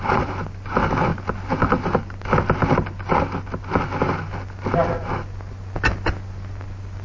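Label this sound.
ship engine room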